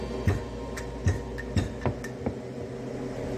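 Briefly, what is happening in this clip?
Wooden rolling pin knocking and clacking against a countertop while puri dough is rolled out.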